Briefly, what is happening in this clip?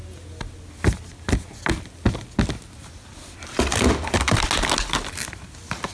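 Hard plastic game cases being handled, giving about a dozen sharp clicks and knocks.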